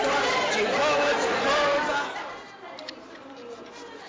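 Many people chattering at once, loud for about two seconds and then much fainter.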